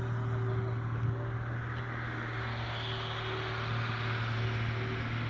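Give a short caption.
A vehicle engine running steadily, heard as a constant low hum under an even outdoor hiss.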